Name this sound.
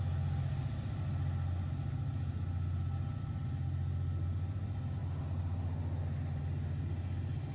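coal train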